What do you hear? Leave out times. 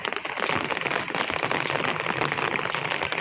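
Steady monsoon rain falling on a wet brick rooftop.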